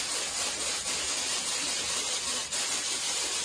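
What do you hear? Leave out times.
A thin plastic bag crinkling and rustling without a break as a cat moves with its head inside it; the rustling cuts off suddenly.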